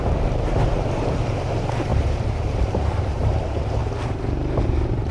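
Wind rumbling on a chest-mounted action camera's microphone, over water splashing as an Aveta RangerMax Explorer cub motorcycle rides through a shallow, muddy stream.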